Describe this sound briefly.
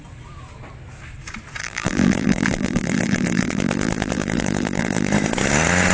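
Echo 22cc two-stroke brush cutter engine being pull-started: two quick yanks on the starter cord.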